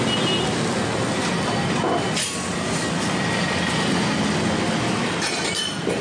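Steel spatula scraping and clinking on a flat iron dosa griddle as an uttapam is flipped, with a few sharp metallic clinks over a steady rushing background noise.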